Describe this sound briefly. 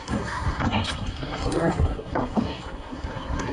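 Wind buffeting the microphone and choppy waves slapping against the hull of a small boat, with irregular knocks and splashes throughout.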